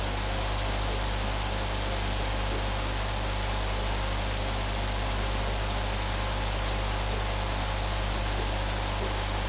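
Steady electrical hum with a constant hiss behind it, unchanging throughout.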